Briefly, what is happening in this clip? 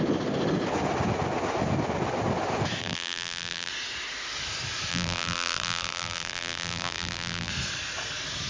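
Steam-hauled train heard from an open carriage window.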